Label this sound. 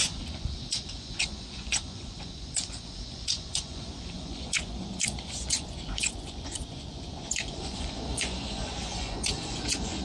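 clicks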